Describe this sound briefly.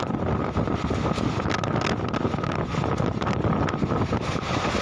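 Goods train of tank wagons rolling past close by, departing: a steady rumble of steel wheels on rail, broken by many irregular clicks and knocks, with a thin steady whine running under it.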